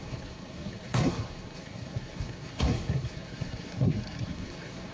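Two sharp bangs about a second and a half apart, then a duller thud about a second later, over a low steady rumble.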